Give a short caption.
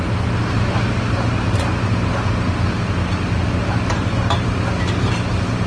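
Steady low engine hum, with scattered light knocks and clinks of brick rubble being handled.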